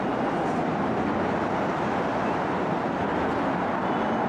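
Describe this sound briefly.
Steady din of street traffic and distant subway train noise around an elevated station.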